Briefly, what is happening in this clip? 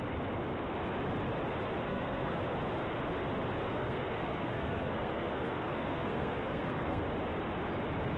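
Steady, loud rush of airflow buffeting the microphone of a camera mounted on a radio-controlled model plane in flight.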